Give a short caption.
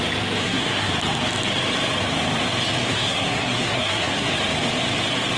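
Screw-press dewatering machine running steadily as it squeezes cattle-manure slurry and pushes out damp solids: a steady mechanical drone with a low pulsing hum.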